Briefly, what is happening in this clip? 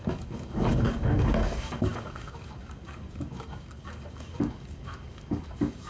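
Irregular clicks and knocks of clocks being handled as a folding travel alarm clock's hinged case is opened and closed.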